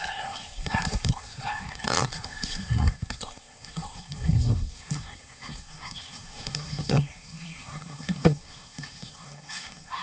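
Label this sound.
rooster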